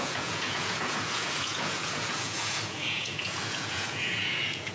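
Bed sheets and satin clothing rustling as two people embrace on a bed, with a few short clicks of kissing.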